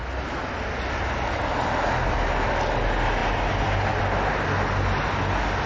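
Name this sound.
ambient noise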